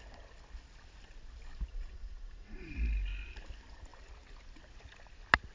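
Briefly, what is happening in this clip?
A sea kayak paddled in calm shallow water: paddle strokes and water lapping at the hull, with scattered knocks and clicks of paddles and hulls.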